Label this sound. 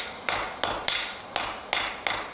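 hammer on anvil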